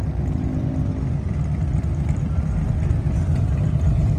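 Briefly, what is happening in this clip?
Motorcycle engines running in a steady low rumble.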